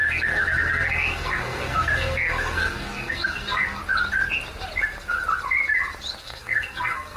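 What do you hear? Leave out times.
Water from a bamboo fountain trickling and splashing steadily into a clay bowl and basin.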